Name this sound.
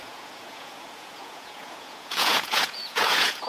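machete chopping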